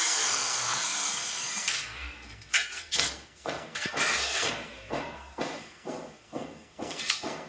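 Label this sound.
power tool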